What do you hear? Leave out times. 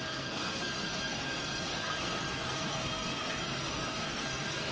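C-17 Globemaster III's four turbofan engines running on the ground: a steady jet whine made of several high tones.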